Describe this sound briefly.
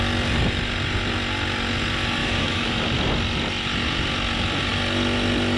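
Honda GX35 35cc four-stroke, air-cooled engine on a kayak drive leg, running steadily under way and heard up close.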